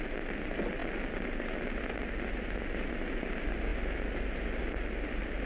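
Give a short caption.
Steady hiss and crackle of an old 1930s optical film soundtrack, with scattered faint clicks and no other sound standing out.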